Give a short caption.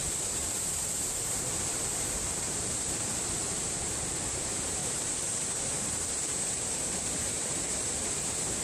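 Heavy ocean surf breaking and churning over rocks.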